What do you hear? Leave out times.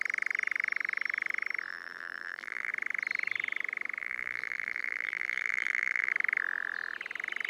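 European nightjar churring.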